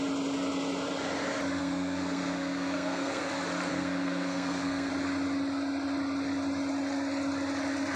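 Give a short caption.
Machinery of a steam-heated khoya (mawa) making plant running steadily: an even motor hum with a constant rushing noise over it.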